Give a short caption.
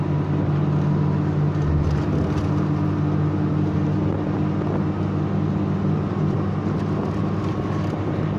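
Steady engine drone and road noise of a moving vehicle.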